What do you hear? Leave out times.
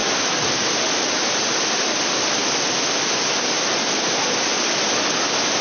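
Heavy fall of 3/8-inch hail: a loud, steady, dense hiss of hailstones striking the ground, grass and pavement, without letup.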